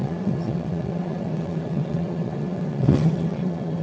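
Cabin noise of an Embraer ERJ-145 rolling on the ground after landing: a steady rumble with a low drone from its rear-mounted AE 3007 turbofans. A single sharp knock comes a little over two and a half seconds in.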